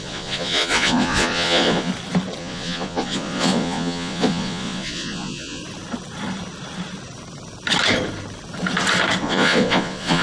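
Irregular handling noise from a sewer inspection camera's push cable being drawn back through the pipe: scattered clicks and rustles, a sharp click a few seconds in, and a louder scrape about eight seconds in followed by more clattering.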